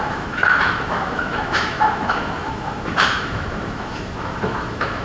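Scattered faint clicks, ticks and rustles of people handling and eating the communion bread in a quiet room, with a few sharper ticks among them.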